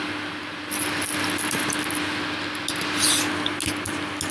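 Computer keyboard keys being typed in scattered clicks, soft at first and sharper and louder near the end, over a faint steady hum.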